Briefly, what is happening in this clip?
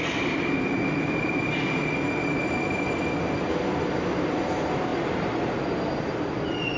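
Moscow Metro 81-765.4/766.4/767.4 "Moskva-2019" train pulling into the station and slowing to a stop.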